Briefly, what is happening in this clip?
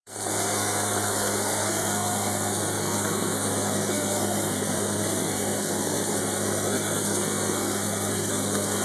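Farm engine running steadily to drive a grain auger that is unloading shelled corn from a truck: an even, unchanging mechanical drone with a low hum.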